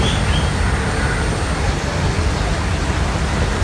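Steady rain falling on trees and rooftops: an even hiss with a low rumble underneath.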